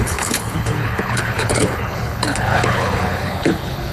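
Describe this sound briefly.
Refuelling a vehicle at a gas pump: a run of irregular sharp metallic clicks and rattles from handling the fuel nozzle and keys, over a steady low hum.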